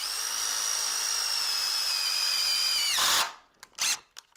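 Cordless drill running at speed, driving a self-tapping screw into the brake's metal measuring bar. Its steady high whine sinks slightly in pitch and stops about three seconds in, followed by a few sharp clicks.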